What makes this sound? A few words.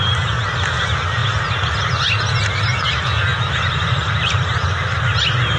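birds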